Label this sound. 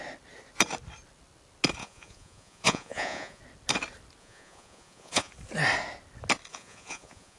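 pickaxe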